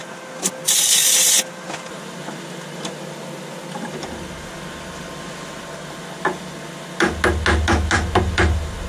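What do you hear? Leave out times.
Hand-tool work on a steel plate at a workbench: a few short scraping strokes on the metal and scattered knocks of tools against the plate and bench.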